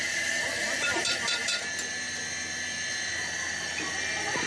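Workshop machinery running with a steady hum and whine, with a quick run of about four sharp metallic clicks a little over a second in.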